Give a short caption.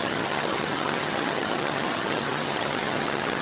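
Water cascading over boulders in a small rocky waterfall: a steady, unbroken rush of white water.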